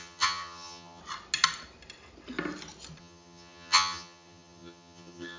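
Metal fork and spoon clinking and scraping against a ceramic plate, a string of short sharp strikes with the loudest about four seconds in.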